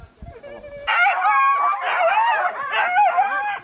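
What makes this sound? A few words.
dogs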